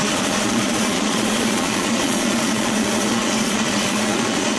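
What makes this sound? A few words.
machine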